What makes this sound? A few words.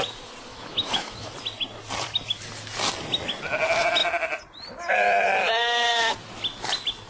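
sheep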